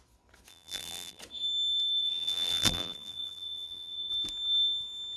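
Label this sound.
burglar alarm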